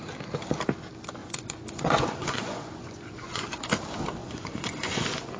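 Handling noise from a Roberts R9974 radio's circuit board being worked free of its plastic case: scattered light clicks and rustles, with one sharper click about two seconds in.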